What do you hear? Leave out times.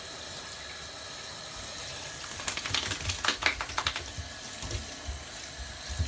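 Handheld shower head spraying water onto puppies in a bathtub, a steady hiss throughout.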